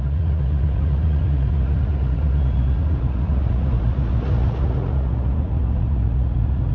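Honda CB650R's inline-four engine running at low, steady revs under way, with tyre noise from wet cobblestones.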